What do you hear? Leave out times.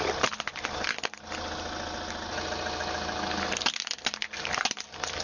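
An Opel car's engine idling steadily while its tyre rolls over objects. Sharp cracks and crunches come several times as items such as a picture frame and a drinks can are crushed under the wheel.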